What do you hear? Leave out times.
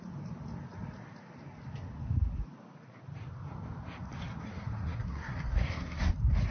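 Wind buffeting the microphone in gusts: a low rumble that swells and drops away several times.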